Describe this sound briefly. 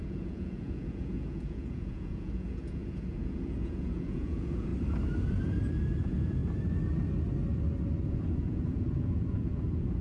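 Cabin sound of a Boeing 737-900ER taxiing, its CFM56-7B engines running at low power with a steady low rumble.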